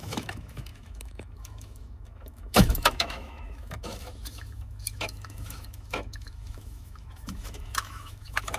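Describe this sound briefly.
Plastic wiring-harness plugs clicking and rattling as they are worked loose and unplugged from a car stereo, with wires and the loose head unit clattering.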